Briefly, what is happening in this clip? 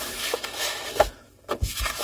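Sheets of patterned designer paper being flipped over and fanned out by hand: a series of short paper rustles and soft taps.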